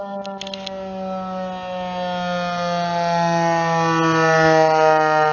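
ASC T-128 rotating electromechanical outdoor warning siren sounding a low growl, its pitch slowly falling as it winds down. It swells louder toward about four and a half seconds in and then eases off as the rotating head sweeps past.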